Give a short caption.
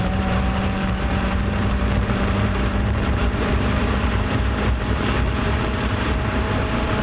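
Race car's engine heard from an on-board camera mounted outside the car during a track lap.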